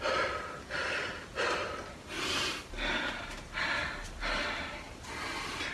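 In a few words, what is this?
breathing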